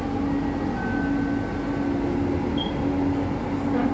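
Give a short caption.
LRT Jabodebek light-rail train running along the line, heard from inside the passenger car: a steady low hum over running noise.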